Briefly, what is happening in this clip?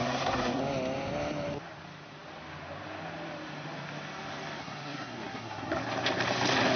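Honda Civic EG3 rally car's four-cylinder engine revving hard, its pitch climbing and dropping with gear changes.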